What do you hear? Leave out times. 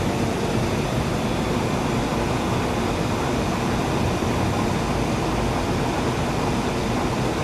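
Steady industrial machinery noise in a can-making factory: a constant hum and rushing hiss.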